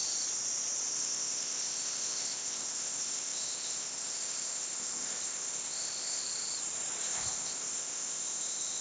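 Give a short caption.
Steady high-pitched chorus of insects outdoors.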